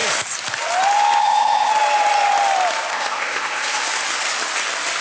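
Studio audience applauding, with a drawn-out voice held over the clapping for about two seconds, starting just after half a second in.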